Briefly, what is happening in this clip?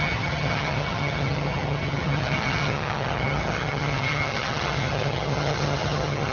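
Boeing 767-400ER's twin turbofan engines spooling up to takeoff thrust.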